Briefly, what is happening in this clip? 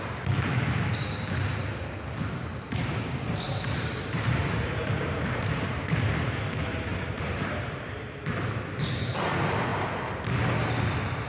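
Basketballs bouncing on a hardwood gym court: repeated short thuds throughout, echoing in a large hall, over a steady background of indistinct voices.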